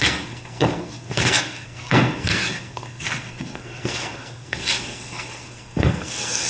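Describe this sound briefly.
Small plastic bench risers clacking and sliding on a plywood sheet as they are set in place, and a hardwood cutting board knocked down onto them, a string of light separate knocks.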